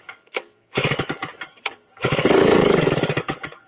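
Cold West Bend 820 two-stroke kart engine on a Racine cut-off saw being pull-started: it fires in short bursts on successive pulls of the recoil starter. The longest burst runs about a second and a half from about two seconds in, then dies away.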